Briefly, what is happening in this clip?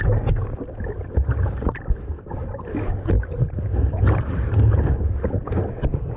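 Water sloshing and gurgling around a camera dipping in and out of the sea surface, with irregular knocks and bumps and low rumbling; underwater stretches sound muffled.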